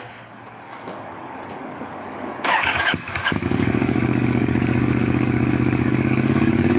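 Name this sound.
motorcycle engine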